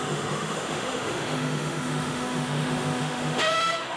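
Motorized steel roller shutter rolling up, a steady mechanical hum with rattle. Near the end there is a brief higher whine, and then the noise drops off as it stops.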